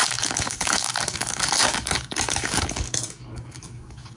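Plastic wrapper of a baseball card pack crinkling and tearing in a rapid run of crackles, stopping about three seconds in, leaving only a few faint ticks.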